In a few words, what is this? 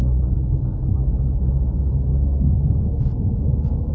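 car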